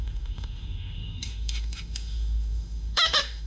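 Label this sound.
parakeet chick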